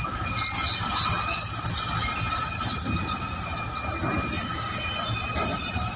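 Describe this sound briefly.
Goods-train wagons rolling slowly during shunting, their wheels squealing against the rails in several steady high-pitched tones over a low rumble.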